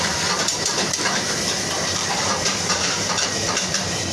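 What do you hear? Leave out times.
Commercial kitchen stove: gas burners running under karahi woks with a steady low rumble, oil and gravy sizzling, and a metal spatula clinking and scraping against the wok now and then.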